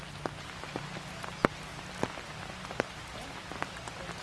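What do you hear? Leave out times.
Heavy rain falling steadily, with sharp ticks of individual drops striking close by at irregular moments.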